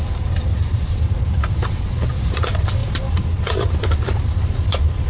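Soft rustling and a few light clicks from a stretchy fabric mermaid tail being handled and unfolded, over a steady low hum.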